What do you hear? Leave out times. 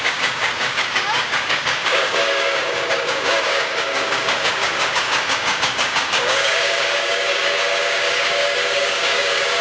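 Nickel Plate Road 765, a Berkshire 2-8-4 steam locomotive, working hard on its approach, its exhaust chuffing rapidly.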